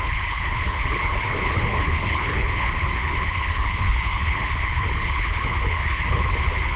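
Steady insect drone, one unbroken high tone with a second, lower one beneath, over a low rumble.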